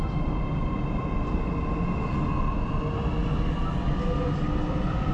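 Metro train running, heard from inside the carriage: a steady loud rumble with a motor whine that slowly rises in pitch.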